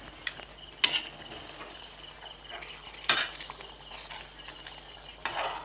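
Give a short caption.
A perforated metal spoon stirring chicken curry in an iron kadhai, clinking against the pan several times. A steady high chirring of crickets runs behind it.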